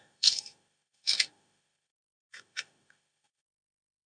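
A few faint, brief sounds of garlic being crushed in a handheld metal garlic press, three short squeezes spread through the first three seconds.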